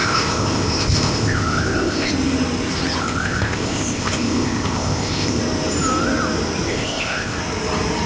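Birds calling: a short call that rises and falls, repeated every second or two, with higher chirps from other birds over a steady background hum. One sharp low thump about a second in.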